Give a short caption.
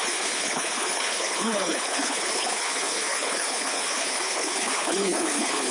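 Steady rushing noise of running water, with faint voices in the background.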